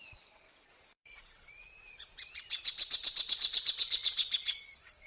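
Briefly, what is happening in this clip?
Plain thornbird songs.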